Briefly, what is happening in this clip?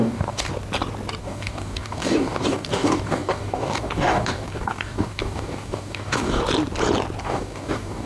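Close-miked crunching and chewing of crisp, hollow pani puri shells.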